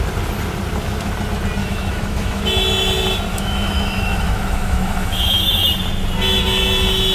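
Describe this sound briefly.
Auto-rickshaw engine running with a steady low rumble as it moves through traffic on a waterlogged road.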